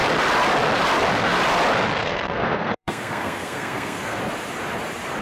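BM-21 Grad truck-mounted multiple rocket launchers firing salvos: a loud, continuous rushing roar of rockets leaving the launch tubes. It cuts off sharply about two and a half seconds in, and a second, somewhat quieter salvo follows.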